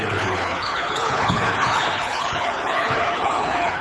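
A basketball bouncing a few times on a hardwood court, heard in a reverberant gym over steady crowd chatter and shouting voices.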